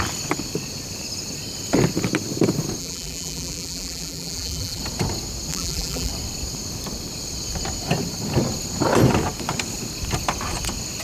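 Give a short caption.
Night-time cricket chorus, a steady high chirring, with scattered knocks and rustles from someone handling gear nearby.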